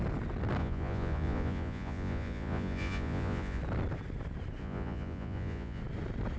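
Wind rushing over the microphone with the road and engine noise of a motorcycle riding at speed. A brief high tone sounds about three seconds in.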